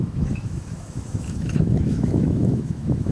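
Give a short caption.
Wind buffeting the microphone in gusts.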